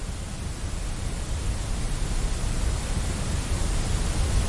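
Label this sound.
white noise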